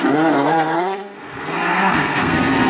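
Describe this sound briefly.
Rally cars at full throttle on a gravel stage, one after another, with engines revving hard and pitch climbing and falling through gear changes.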